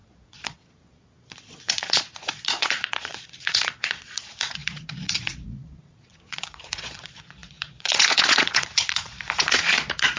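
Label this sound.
plastic wrapper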